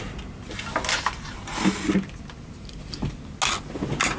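Scattered small clicks and taps of test probes and fingers handling components on a circuit board during capacitor testing, with a louder pair of clicks near the end.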